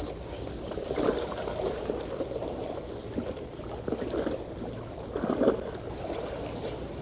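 Water sloshing and trickling unevenly, with a few louder swells.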